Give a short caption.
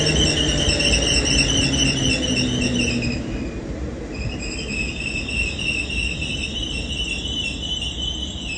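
DART electric train running past on the rails with a steady rumble of wheels.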